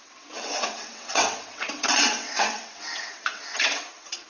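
Aluminium pressure cooker lid being fitted and locked shut: several sharp metal clanks and scrapes of the lid against the cooker's rim and handles.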